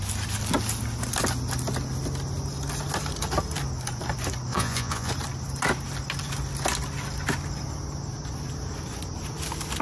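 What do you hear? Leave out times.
Split firewood pieces knocking against each other as they are set one at a time into a wooden bundling rack: about ten irregular sharp wooden clunks.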